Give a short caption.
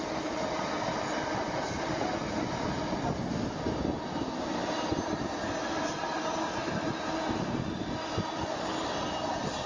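Intermodal freight train of container flat wagons passing at speed: a steady, loud rumble of wagon wheels on the rails. Over it rings a steady metallic squeal from the wheels on the curve, with a few sharp clicks along the way.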